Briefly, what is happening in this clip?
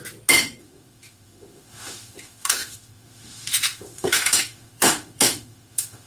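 Eggs being cracked one after another into a pan of simmering vegetables: about twenty sharp knocks and clicks of shell and crockery, scattered irregularly.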